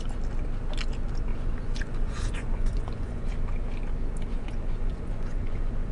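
A person chewing a mouthful of crispy hard-shell taco, with irregular sharp crunches scattered through the chewing.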